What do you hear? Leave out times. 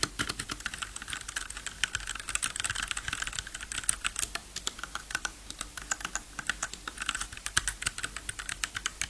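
Continuous fast typing on a Rexus Daxa M84 Pro 75% mechanical keyboard with Gateron Yellow linear switches: a dense, even patter of keystrokes, not very loud.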